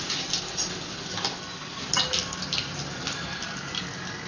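A small pan of hot tempering oil with mustard seeds, cumin, curry leaves and asafoetida sizzling: a steady hiss with many scattered crackles and pops from the seeds.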